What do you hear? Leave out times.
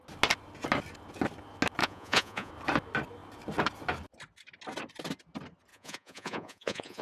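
Wooden boards clacking and knocking against one another and the bench as they are picked up and laid down, in quick, irregular strikes.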